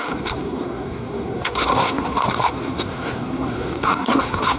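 Short bursts of crinkling and clicking as things are handled on a workbench, in two clusters, the first about two seconds in and the second near the end.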